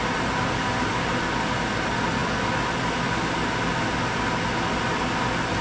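RV rooftop air conditioner running on low cool, compressor and blower fan both on: a steady rush of air with a low hum.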